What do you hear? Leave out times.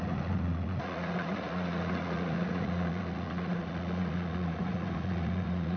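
Kubota DC-70 rice combine harvester running while it cuts rice, a loud, steady low engine hum under the noise of the cutting and threshing machinery.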